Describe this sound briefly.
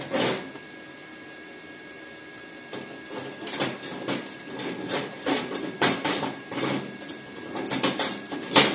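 Steel plate offcuts being handled on a steel welding table: irregular clanks and scrapes of metal on metal.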